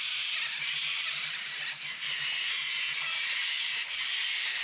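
Baitcasting reel being cranked to retrieve a lure, its gears whirring in uneven spurts with short pauses between turns.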